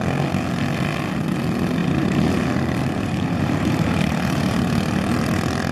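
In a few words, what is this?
go-kart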